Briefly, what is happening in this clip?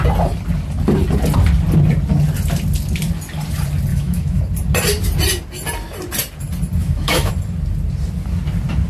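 Small glass tea cups clinking against each other and a metal pan as they are rinsed, with water poured from a plastic jerrycan into a metal kettle. Sharp clinks come irregularly throughout over a steady low rumble.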